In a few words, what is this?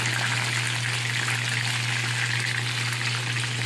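frying food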